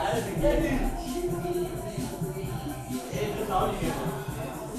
Altenessen - Nord, Essen, Deutschland - stauder klause
Essen, Germany, 19 July 2014, 23:30